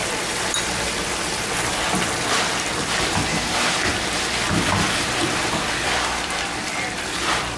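Stir-fry sizzling in a nonstick frying pan just after sauce and water have been poured in. A spatula scrapes and taps the pan now and then.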